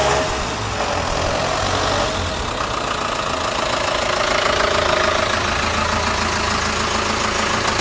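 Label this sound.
van engine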